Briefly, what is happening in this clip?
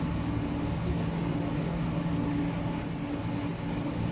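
Steady drone of running workshop machinery.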